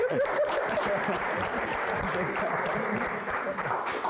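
Applause: many hands clapping steadily, with some voices over it, stopping near the end.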